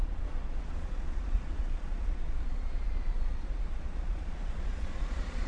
Beco Toucinheiros, Lisboa, Portugal - Crossing Trains
Traffic noise, people, 2 trains passing under metal bridge. Recorded with 2 omni Primo 172 DIY capsules (AB spaced stereo - 2 meters) into a SD mixpre6.